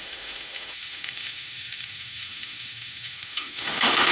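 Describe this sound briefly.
Sausages sizzling in a frying pan on a Coleman dual-fuel camp stove.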